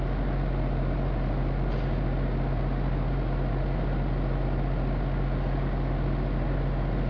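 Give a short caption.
John Deere loader tractor's diesel engine running steadily while the front loader raises its bucket.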